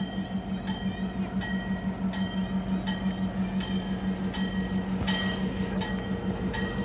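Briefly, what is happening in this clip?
Stone Mountain diesel locomotive 6143 approaching and passing close by, with a steady, evenly repeating ringing, like a locomotive bell, running throughout.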